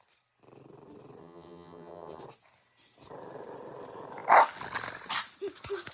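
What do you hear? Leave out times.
Boston terrier play-growling over a rubber toy ball.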